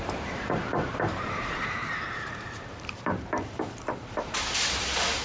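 Knocking on a glass window: three sharp knocks about half a second in, then a quicker run of about six lighter knocks a couple of seconds later, and a short hiss near the end.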